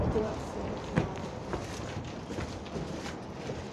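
Wind rumbling on a phone's microphone, easing as the doors close it out on entering the building, with a few footsteps and a small click about a second in.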